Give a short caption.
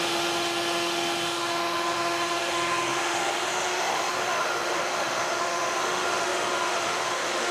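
Festool plunge router running at steady high speed with a constant whine while its one-inch spiral bit surfaces a board in a flattening pass, with dust-extractor suction through the hose.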